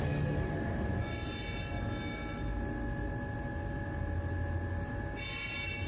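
Metal lathe running with a steady whine, while the cutting tool squeals against the workpiece twice: a high, shrill squeal of about a second, about a second in, and again near the end.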